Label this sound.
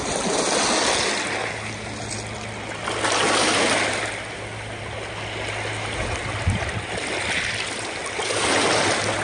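waves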